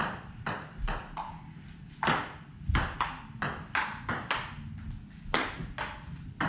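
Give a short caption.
Table tennis rally.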